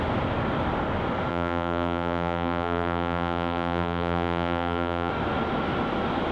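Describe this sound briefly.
Pratt & Whitney PW2040 turbofans of a USAF VC-32A (Boeing 757) running steadily as the jet taxis.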